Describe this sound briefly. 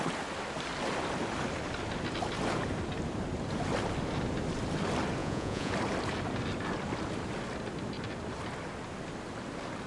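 Ocean surf breaking on a beach.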